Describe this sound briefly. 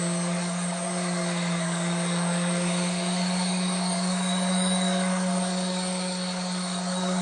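Electric random orbital sander running steadily with a constant motor hum, its pad scuffing old paint on a wooden coffee table frame to rough it up so new paint will stick.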